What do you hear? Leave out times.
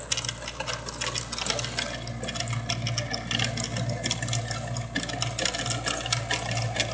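Kubota MX5000 tractor's diesel engine running steadily under load while it drives a rotary tiller, with a dense, fast rattle of tiller blades and soil.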